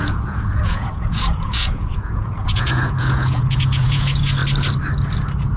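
Handling noise while a hooked redfish is fought from a kayak: scattered sharp clicks and knocks of rod, reel and hull, over a steady high drone of marsh insects and a low hum.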